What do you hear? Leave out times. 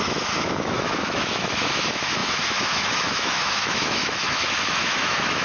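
Vacuum cleaner running steadily, driving a Lego model steam engine: a loud, even rushing noise.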